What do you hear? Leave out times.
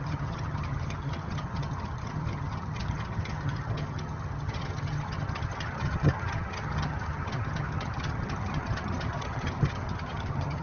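A thin wooden stick stirring pH buffer powder into water in a small plastic cup, with a few dull low knocks now and then over a steady faint hiss.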